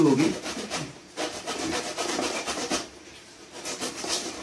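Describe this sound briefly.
Something being grated on a metal box grater in repeated rasping strokes, with a pestle grinding spices in a mortar alongside.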